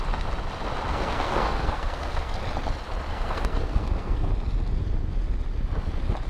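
Wind buffeting the microphone of a camera mounted on the outside of a car, driving along a gravel road. It is a steady, loud rumble, with a hiss of road and tyre noise underneath.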